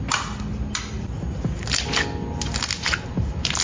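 Clear slime being pressed and squeezed between fingers, letting out sharp pops and clicks as trapped air bursts: single pops spaced through, then a quick run of pops near the end.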